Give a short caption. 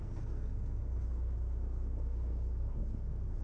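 Steady low rumble of the sportfishing boat's engine running.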